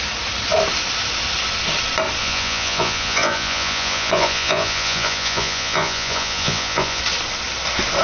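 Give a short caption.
Ground beef and Italian sausage sizzling in an electric skillet while a metal fork chops and turns the meat, with frequent sharp clicks and scrapes of the fork against the pan.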